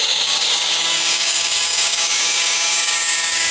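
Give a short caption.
A few clicks as the disc is fitted.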